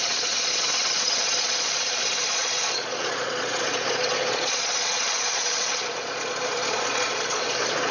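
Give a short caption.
Half-inch twist drill in a milling machine cutting into an aluminum casting, opening up a pilot hole. The machine hums steadily underneath, and a rough, high-pitched cutting noise comes in three stretches.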